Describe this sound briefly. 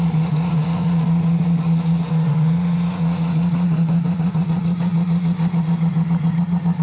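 Diesel engine of a Super Sport class pulling tractor running flat out under load as it drags a weight-transfer sled. The engine note holds steady and loud.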